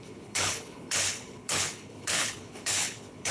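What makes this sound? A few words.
hammer on anvil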